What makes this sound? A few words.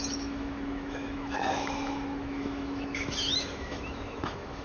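bird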